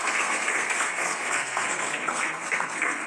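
An audience applauding, the clapping gradually getting quieter.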